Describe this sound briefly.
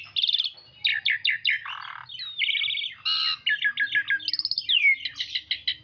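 Asian pied myna (jalak suren) singing a long, varied run of rapid chirps, rattles and falling whistles, full of phrases mimicked from other birds.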